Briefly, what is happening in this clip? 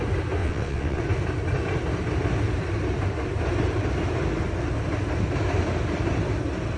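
Freight train of hopper cars rolling across a steel truss bridge: a steady rumble of wheels on rail and bridge deck.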